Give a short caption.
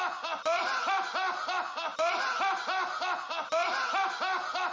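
A man's deep, hearty belly laugh going on without a break in a steady run of rhythmic laughs.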